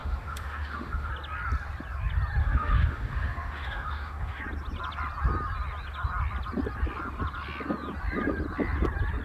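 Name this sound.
geese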